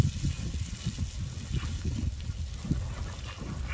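Low, irregular crackling and rumbling from the front of a fast-advancing lava flow as it pushes over and burns grass.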